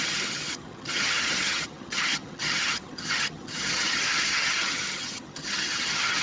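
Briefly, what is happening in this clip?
Turning tool cutting the outside of a spinning segmented wood bowl blank on a lathe: a loud shaving hiss, broken by about ten short breaks.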